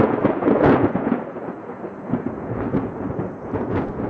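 Thunder: a sudden clap, then a rumble that slowly fades.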